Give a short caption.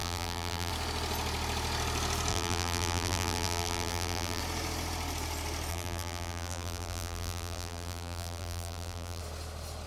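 Fiat 480 tractor's three-cylinder diesel engine running steadily while pulling a cultivator through the soil.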